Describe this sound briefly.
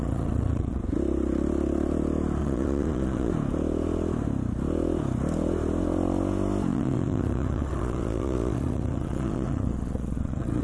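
KTM 450 XC-F dirt bike's single-cylinder four-stroke engine running while being ridden, its pitch rising and falling over and over as the throttle is worked.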